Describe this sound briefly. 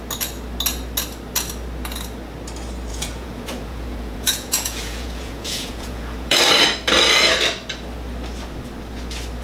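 A wire whisk against a stainless steel bowl and a glass bowl, mixing eggs, milk and melted butter for pancake batter.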